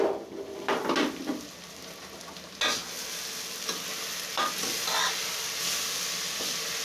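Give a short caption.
Metal clanks as the lid of an aluminium pressure cooker is handled and taken off.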